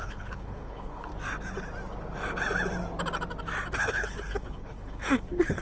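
Muffled, indistinct voices over a steady low hum, with a few sharp knocks near the end.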